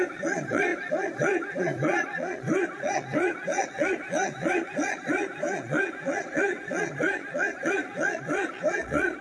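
A group of dancers chanting a sword-and-shield war-dance chant: short, rhythmic voiced shouts repeated at a fast, even pace, about three a second.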